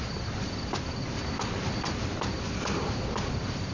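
Light footsteps on a hard tiled floor, about two steps a second, with a faint steady high-pitched tone like a cricket underneath.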